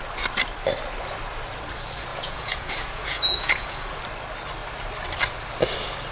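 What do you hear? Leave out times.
Steady high-pitched drone of insects, with scattered sharp clicks and taps from handling a bamboo pole and small sticks.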